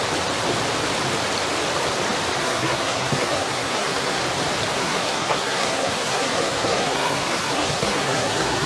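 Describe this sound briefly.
Water of a mill stream rushing steadily through a sluice and down the channel, loud and even.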